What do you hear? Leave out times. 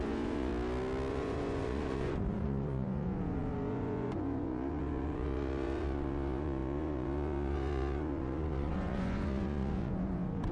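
Yamaha MT-07's 689 cc parallel-twin engine breathing through a full Akrapovic exhaust, recorded from the rider's position under way. The exhaust note climbs in pitch under throttle and drops sharply at several gear changes, and it sounds distorted because the microphone is overloaded by the exhaust.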